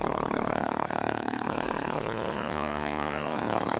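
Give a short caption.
Dark droning soundtrack.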